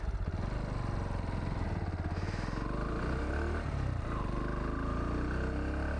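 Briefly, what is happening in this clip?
Bajaj Pulsar NS160's single-cylinder engine pulling away and accelerating, its pitch rising.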